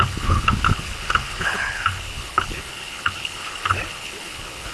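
About a dozen faint, sharp clicks at irregular intervals, each with a short ring, over quiet outdoor background.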